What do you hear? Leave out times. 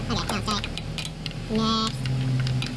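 Hand ratchet clicking in irregular short runs while spark plugs are tightened by hand, over a steady low hum. The ratchet has a lot of backlash, so it is worked in many short strokes.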